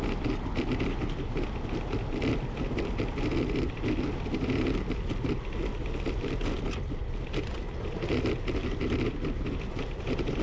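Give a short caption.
Steady rush of wind buffeting the microphone, mixed with rolling road noise, while riding a bicycle along a paved path.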